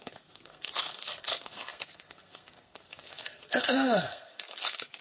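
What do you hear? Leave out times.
Foil trading-card pack wrapper being torn open and crinkled by hand, a busy run of crackling and ripping.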